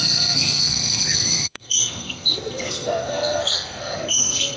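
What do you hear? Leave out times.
Countryside ambience: a steady, high, pulsing insect chorus with birds chirping and calling over it, and a few low thumps.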